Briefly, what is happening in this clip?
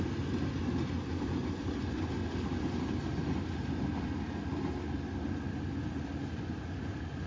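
Diesel locomotive hauling passenger coaches: a low engine and wheel rumble with a steady high whine above it, slowly fading as the train moves away.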